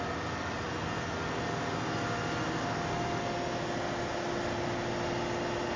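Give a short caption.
Caterpillar 740B articulated haul truck's C15 diesel engine idling steadily.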